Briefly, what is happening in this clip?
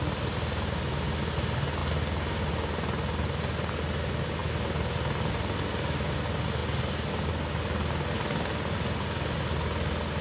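Air ambulance helicopter running on the landing pad ahead of take-off: a steady low drone from the engines and rotor with a faint high whine.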